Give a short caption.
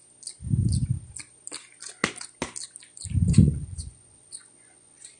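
Macaques grooming at close range.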